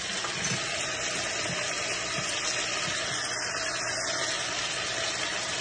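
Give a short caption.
Chicken karahi gravy sizzling steadily in a nonstick pan, cooked down until nearly all its water is gone.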